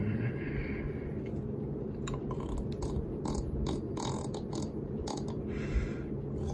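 A person imitating snoring: a short falling voiced exhale right at the start, then a crackly, rattling inhale over the second half that leads into the next falling exhale.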